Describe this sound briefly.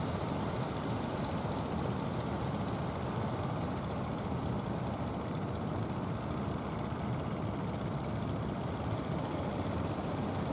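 Steady low rumble of wind and waves mixed with the engines of motorised outrigger fishing boats under way.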